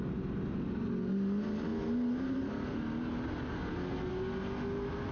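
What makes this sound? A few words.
race truck engine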